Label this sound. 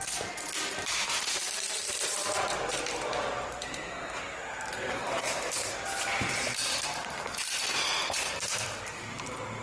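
tape measure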